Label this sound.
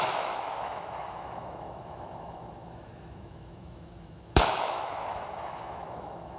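handgun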